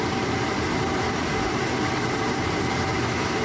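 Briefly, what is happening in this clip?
Steady low rumble of background noise with a faint, constant whine over it, unchanging throughout.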